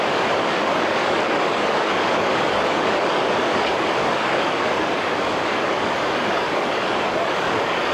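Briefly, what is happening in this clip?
Whitewater rushing down a steep rocky mountain river and waterfall.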